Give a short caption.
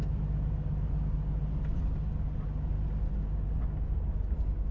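Volvo FH4 500 hp truck's 13-litre six-cylinder diesel engine running steadily under way, a low even drone heard from inside the cab.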